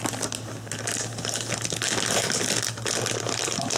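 Plastic packaging crinkling as it is handled, a continuous run of small crackles that grows busier after the first second or so.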